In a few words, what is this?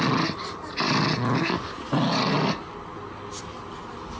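dog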